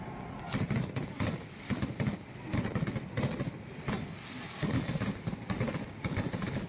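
Fireworks going off in quick succession: a string of bangs and crackles, several a second, over a steady low din.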